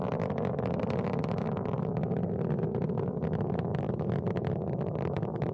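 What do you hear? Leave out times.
Soyuz rocket's first stage and four strap-on boosters firing during ascent: a steady roar of rocket noise, with dense crackling throughout.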